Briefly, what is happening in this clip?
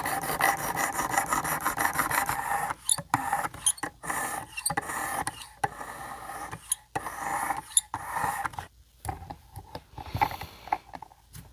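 800-grit sharpening stone on a guided sharpener's rod, stroked rapidly back and forth along a clamped knife edge: a steady run of fine scraping strokes.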